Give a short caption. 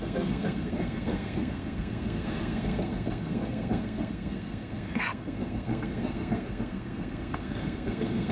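Coal cars of a Union Pacific coal train rolling past.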